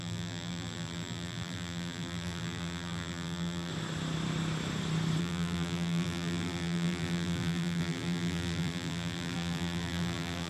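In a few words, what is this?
engine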